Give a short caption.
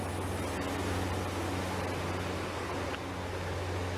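NI Railways diesel multiple unit's underfloor engines running close by.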